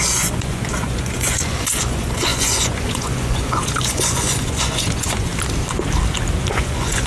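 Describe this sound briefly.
Close-up eating of roasted chicken: pieces bitten into and chewed, with irregular crunches and clicks and a few brief rustling bursts.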